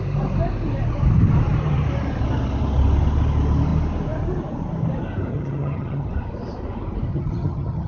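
A vehicle engine idling with a low, steady hum that weakens in the second half, over background voices.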